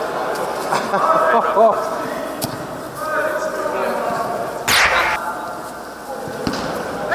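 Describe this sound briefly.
A football being kicked and knocked about on an indoor artificial pitch.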